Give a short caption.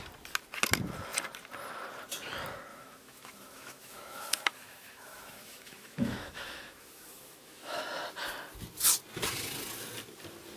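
Scattered knocks and bumps from someone moving about with a handheld camera, between stretches of heavy breathing.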